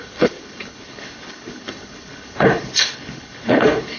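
A glass beer glass set down on a wooden tabletop: two sharp knocks about two and a half and three seconds in. A louder, slightly longer sound follows near the end.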